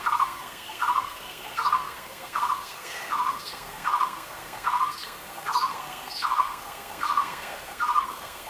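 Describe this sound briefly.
Blue-throated barbet calling.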